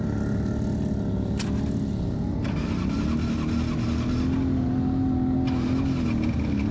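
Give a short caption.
Can-Am ATV engine running steadily while riding, its pitch drifting up and down with the throttle.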